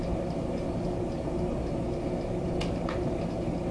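A steady low hum with a few even tones, and two faint light clicks about three seconds in.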